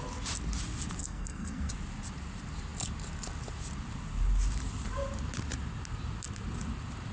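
Two rabbits munching fresh lettuce and greens from a dish: irregular crisp crunching and nibbling clicks, with a brief low rumble about halfway through.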